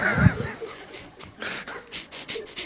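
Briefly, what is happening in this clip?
A man laughing breathily into a handheld microphone, in short wheezy pulses.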